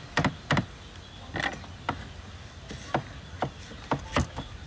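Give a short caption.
Knife chopping food on a cutting board.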